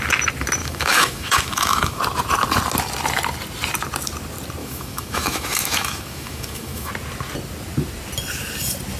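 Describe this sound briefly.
Glitter, sequins and small beads being shaken and tipped out of containers onto slime in glass trays: a series of short handling bursts with quiet gaps between.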